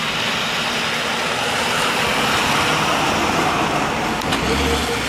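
Steady rumble of a vehicle engine running, mixed with noisy wind on the microphone; a short click comes near the end.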